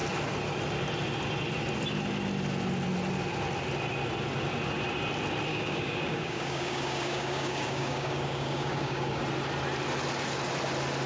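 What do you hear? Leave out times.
Low, steady drone of passing ships' engines over wind and water noise.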